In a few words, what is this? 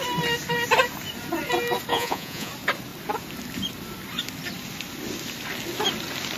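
chicken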